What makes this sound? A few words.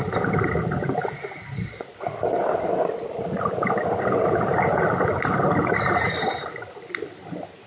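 scuba bubbles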